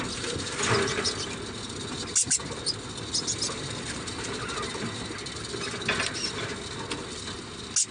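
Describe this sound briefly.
Degu making short, sharp high chirps now and then, several in quick pairs, over a soft rustle of hay.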